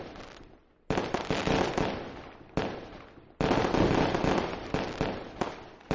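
Diwali firecrackers going off: single sharp bangs and long runs of rapid crackling pops, densest and loudest about three and a half seconds in.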